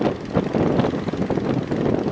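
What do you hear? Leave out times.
Surf breaking on the beach and wind gusting on the microphone.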